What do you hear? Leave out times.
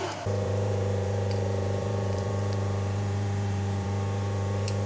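Vertical milling machine running with a steady hum.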